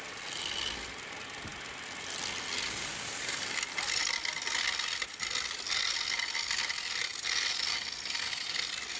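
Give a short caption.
Lathe chisel cutting a long spinning wooden blank.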